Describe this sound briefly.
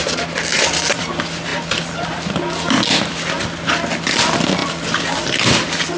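Packing tape being peeled and torn off a cardboard parcel and the box flaps pulled open: an irregular series of sharp scratchy rips and cardboard scrapes.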